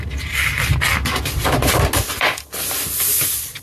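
A page of a hardback picture book being turned by hand: faint paper rustling and handling, a sharp tap about two and a half seconds in, then a soft swish of paper near the end.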